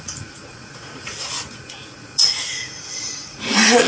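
Kitchen handling sounds: a single sharp knock a little over two seconds in, then near the end a loud breathy voiced exhale from a woman, rising and falling in pitch like a sigh.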